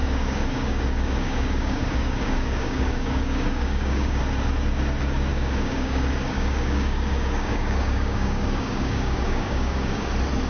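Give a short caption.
Steady drone of the passenger ship m/v Calucin's engines under way, mixed with the rush of its churning wake. A low, uneven rumble of wind buffets the microphone on the open deck.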